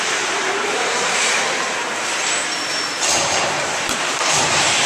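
Ice hockey rink sound: a steady wash of noise from skates on the ice and the arena, with a louder clatter a little past three seconds in and a sharp knock about a second later from a stick or puck striking.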